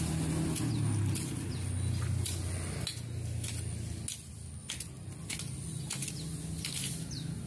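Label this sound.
grass cutting tool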